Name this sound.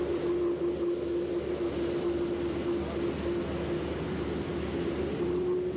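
jet engine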